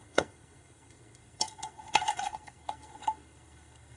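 Small metal tool clicking and clinking against a carburetor body and tin can. One sharp click comes about half a second in, then a run of light clinks with brief metallic ringing between about 1.5 and 3.5 seconds.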